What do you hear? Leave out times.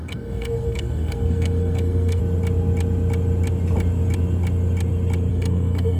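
A few faint bird chirps.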